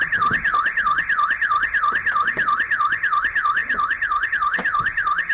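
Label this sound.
car alarm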